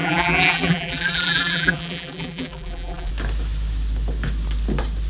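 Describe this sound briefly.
Sheep bleating.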